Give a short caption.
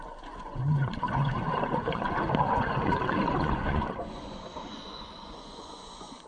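Scuba breathing through a regulator underwater: a hiss on each inhale and gurgling bubbles on each exhale.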